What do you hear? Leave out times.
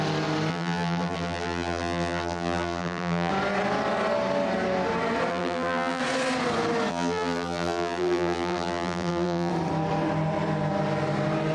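Several dirt-track race cars running laps, their engines rising and falling in pitch as they throttle up down the straights and ease off through the turns.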